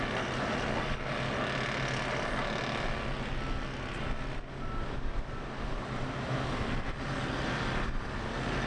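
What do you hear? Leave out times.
Aircraft engines running: a steady, loud rushing noise with a low rumble underneath and faint steady whining tones.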